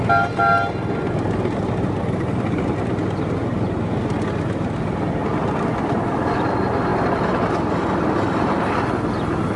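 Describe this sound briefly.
Miniature ride train running steadily along its track with a low rumble and hum.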